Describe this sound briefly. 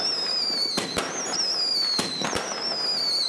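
Jaco 'Otterlo by Night' 56-shot, 500-gram fireworks cake firing.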